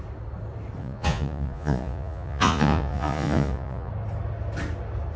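Loose tiles being handled and shifted on the floor: a series of short, sharp knocks with some scraping, the loudest about two and a half seconds in.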